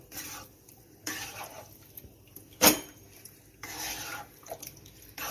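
A spatula and a hand turning marinated chicken pieces in a nonstick kadai, scraping and clattering against the pan in short bouts, with one sharp knock of the utensil on the pan about two and a half seconds in.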